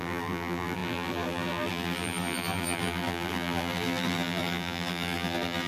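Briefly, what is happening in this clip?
Tata Motors pickup's engine running hard under load while the truck is stuck in mud.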